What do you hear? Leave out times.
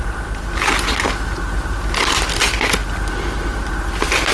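Clear plastic zip bag packed with assorted plastic buttons being handled and squeezed: the bag crinkles and the buttons click against each other in about five short bursts.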